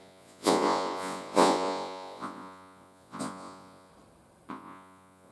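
Tennis ball impacts ringing in a large indoor tennis hall: two loud hits about a second apart near the start, each with a long echo, then three quieter ball bounces on the court about a second apart as the player readies her serve.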